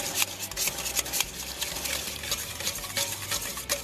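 Wire whisk beating mayonnaise and apple cider vinegar in a stainless steel bowl: rapid, repeated strokes of the wires clinking and scraping against the metal bowl through the wet sauce.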